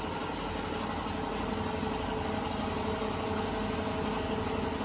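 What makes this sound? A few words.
crimping machine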